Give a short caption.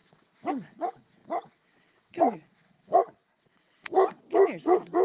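A dog barking.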